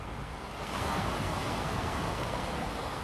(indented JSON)
{
  "title": "Jialu, Fangshan Township, Pingtung County - Late night at the seaside",
  "date": "2018-03-28 02:56:00",
  "description": "Sound of the waves, Late night at the seaside\nZoom H2n MS+XY",
  "latitude": "22.33",
  "longitude": "120.62",
  "altitude": "3",
  "timezone": "Asia/Taipei"
}